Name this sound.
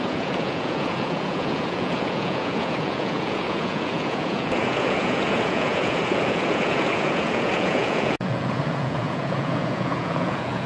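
stream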